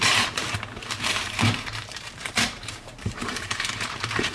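Newspaper wrapping rustling and crinkling as it is unfolded and torn open by hand, with two sharp crackles about a second apart in the middle.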